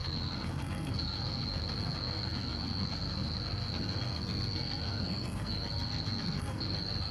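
Lanz tractor engine running steadily under load while pulling a plough through the field. A shrill, steady high note sounds over it, broken briefly a few times.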